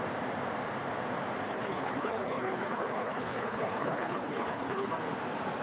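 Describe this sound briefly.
Inside a Korail Gyeongchun Line electric commuter train coming to a stop at a station.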